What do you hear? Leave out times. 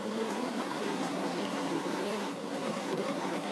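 Electric suburban local train running along the line, heard from on board: a steady noise of wheels on the rails, with a few faint clicks from the track.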